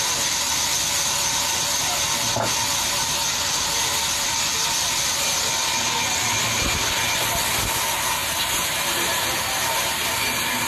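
Sawmill band saw running with a steady hiss as it cuts a jackfruit log. A sharp knock comes about two seconds in, and two dull thumps come around seven seconds in.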